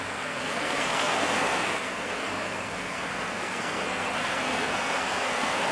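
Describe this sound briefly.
Sea waves washing.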